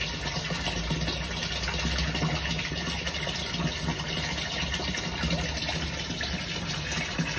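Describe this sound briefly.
Pond fountain jet splashing back onto the surface of a koi pond: a steady, unbroken patter and splash of falling water.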